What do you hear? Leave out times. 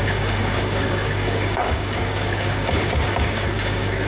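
Chef's knife chopping fresh coriander on a plastic cutting board.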